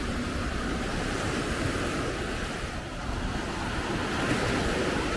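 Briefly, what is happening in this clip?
Sea waves breaking and washing up on a beach, with wind rumbling on the microphone.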